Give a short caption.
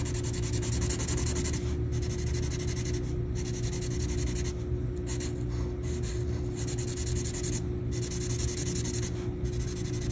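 Yellow Sharpie marker scratching on paper in many short back-and-forth strokes while colouring in letters.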